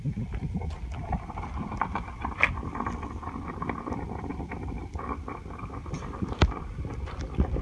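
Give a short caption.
Molten bronze being poured from a crucible into a casting mold, flames flaring at the mold's mouth: a steady low rumble with scattered sharp crackles and pops.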